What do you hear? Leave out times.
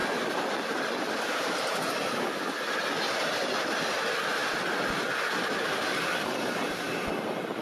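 Freight train of car-transporter wagons passing at speed.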